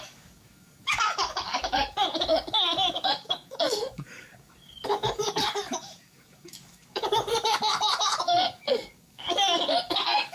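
A baby laughing hard in four bursts, with short pauses between them.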